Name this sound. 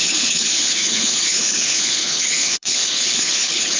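airbrush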